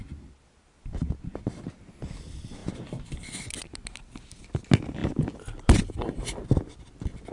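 Handling noise from the camera being dragged and repositioned: repeated knocks, clicks, rubs and scrapes right on its built-in microphone, with the sound cutting out briefly about half a second in and a few sharper knocks in the second half.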